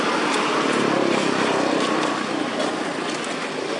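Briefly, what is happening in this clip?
A motor vehicle passing.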